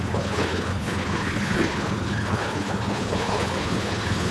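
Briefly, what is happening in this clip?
Covered hopper cars of a freight grain train rolling past close by, their wheels clacking steadily over the rail joints with a continuous rumble.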